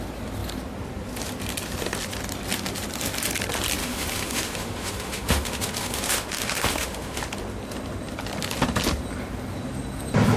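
Plastic courier mailer bag crinkling and crackling as it is handled and turned over, with a few sharper crackles, growing louder near the end.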